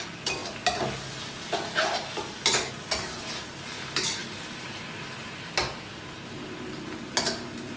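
Noodles and vegetables sizzling in a stainless steel wok as they are stir-fried in their sauce to cook through. A metal ladle scrapes and knocks against the wok at irregular intervals, about eight times.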